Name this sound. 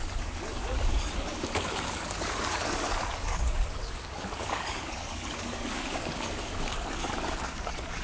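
sea waves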